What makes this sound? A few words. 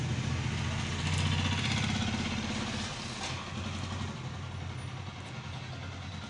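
vehicle engine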